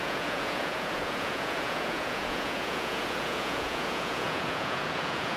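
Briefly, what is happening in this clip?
Steady rush of white water pouring over a concrete dam spillway.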